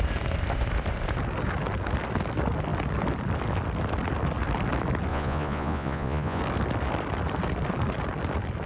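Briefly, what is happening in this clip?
Steady wind rush on the microphone aboard a motorboat under way, mixed with the hiss of water along the hull and the engine's drone.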